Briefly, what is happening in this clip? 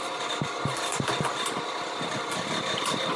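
Stick (shielded metal arc) welding.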